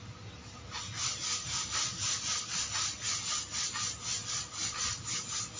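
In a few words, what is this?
rubbing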